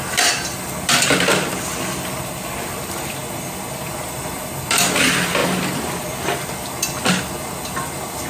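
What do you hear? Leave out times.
Long metal ladle knocking and scraping against a large aluminium cooking pot as pieces of raw meat are stirred, in irregular clanks and scrapes.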